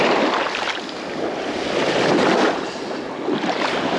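Small waves washing over a shallow sandy shoreline, the wash swelling and fading every two to three seconds.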